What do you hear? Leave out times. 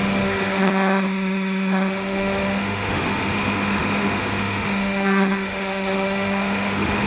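Electric RC trainer plane in flight, heard from on board: its E-flite 450 860kv brushless motor turns a 10x5 propeller with a steady drone and rushing air, over a constant low hum.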